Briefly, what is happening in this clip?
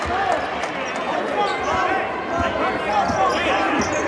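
A basketball is dribbled on a hardwood court during live play, with short bounces all through. Players' and spectators' voices fill the arena around it.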